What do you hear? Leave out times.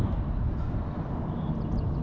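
A car driving slowly along a paved street: a steady low rumble of engine and tyre noise at an even level.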